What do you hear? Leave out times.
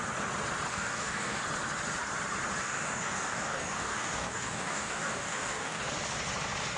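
Engine-driven corn sheller running steadily, threshing kernels from unhusked corn ears in one continuous mechanical din.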